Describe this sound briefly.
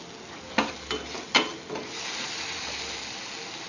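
A metal spatula scraping and knocking against a stainless steel frying pan in irregular strokes, stirring sliced green chilies into a spice paste that sizzles in oil over low heat.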